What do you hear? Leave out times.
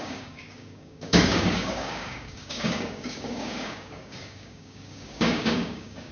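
A series of about four sharp knocks and bangs from things being handled in a kitchen.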